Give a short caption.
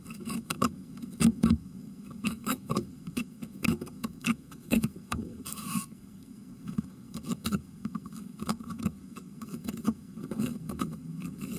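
Metal dental hook picking and scraping crushed meringue out of a Blue Yeti microphone's metal grille, heard right on the mic. Irregular sharp clicks and scratches follow one another the whole time, over a low steady hum.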